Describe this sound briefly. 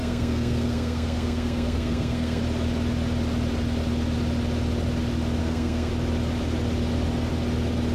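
Van's RV light aircraft's engine and propeller droning steadily in level cruising flight, heard inside the cockpit, with a strong steady hum that does not change.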